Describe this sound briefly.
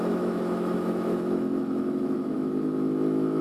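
Zontes G1 125's single-cylinder engine pulling the bike along at fairly steady revs.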